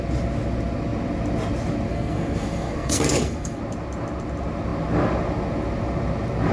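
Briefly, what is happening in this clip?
Steady low hum of a kitchen appliance, with two sharp knocks from kitchen utensils being handled.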